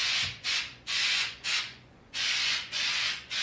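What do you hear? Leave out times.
An aerosol can of spray snow, sprayed in about ten short hissing bursts with brief gaps between them.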